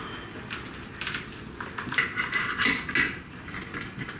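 Light metallic clicks and scraping as a bipod's clamp is fitted onto a side-mounted picatinny rail on an air rifle stock, with two sharper clicks about three seconds in.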